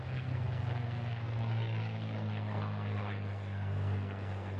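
Single-engine propeller airplane flying overhead, its piston engine a steady drone that swells slightly about two seconds in and again near four seconds.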